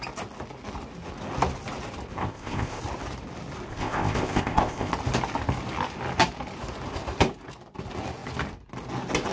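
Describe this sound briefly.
Latex balloons rubbing and squeaking against each other as they are handled.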